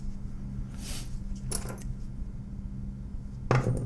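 Small metal drill-kit sockets clicking and rattling in their plastic holder as they are tugged at but stay stuck, with a denser cluster of clicks near the end. A steady low hum lies underneath.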